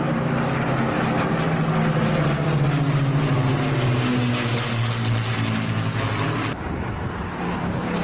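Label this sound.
aircraft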